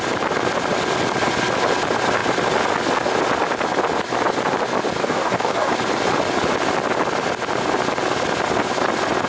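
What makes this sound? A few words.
wind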